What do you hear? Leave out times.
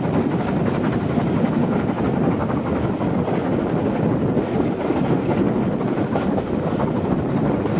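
A steam-hauled passenger train's coaches rolling along the track, wheels clattering steadily over the rail joints.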